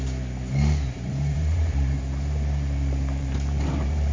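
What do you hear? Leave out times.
Jeep Wrangler TJ engine pulling at low revs while towing another truck on a strap, its pitch rising and falling with the throttle.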